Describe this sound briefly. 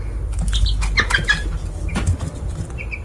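Young chickens peeping softly, with a few faint clicks and rustles among them.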